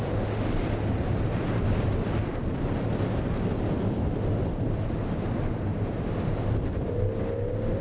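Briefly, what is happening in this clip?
BMW E46 M3's straight-six engine running steadily under power, heard from inside the cabin while the car drifts on a wet skid pad, over a steady wash of wind and water-spray noise.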